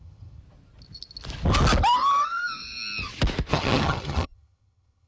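A person screams in fright at a large spider, a loud scream rising in pitch, mixed with knocks and rumble from the phone being jostled as they run up the stairs. It cuts off suddenly about four and a half seconds in.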